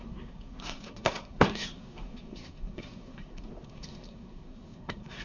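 Baseball trading cards and their packaging being handled: a faint, irregular string of light rustles and clicks, the loudest about one and a half seconds in.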